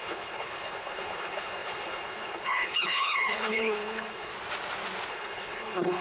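Honeybees buzzing as a package of bees is shaken out of its wooden box onto the hive frames, the buzzing swelling about three seconds in. A sharp knock comes near the end.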